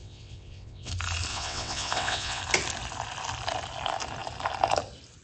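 Boiling water poured from a saucepan onto dry instant couscous in a glass bowl, a hiss with small crackles as the grains take up the water. It starts about half a second in and stops about four and a half seconds in.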